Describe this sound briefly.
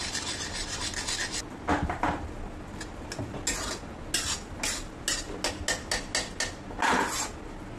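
Metal spoon and spatula scraping and clinking against a metal kadai as cooked instant noodles are stirred, mixing in cheese spread. The scrapes come irregularly.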